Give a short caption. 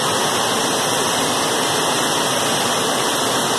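Steady, even rushing noise like falling water, with no breaks or changes.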